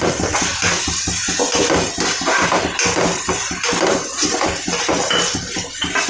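Spatula stirring vegetables sautéing in ghee in a deep kadai: repeated irregular scrapes and knocks against the pan, over a light sizzle.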